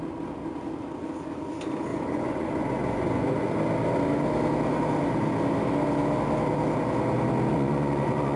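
Setra S415NF city bus's diesel engine running under load, growing louder about two seconds in as the bus pulls away, then easing off near the end. A single sharp click sounds just after one and a half seconds in.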